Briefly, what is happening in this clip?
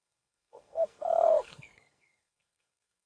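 Spotted dove cooing.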